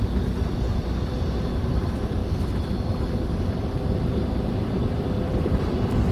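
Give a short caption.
Diesel engine of a 2008 New Flyer city bus running under way, heard from inside the passenger cabin.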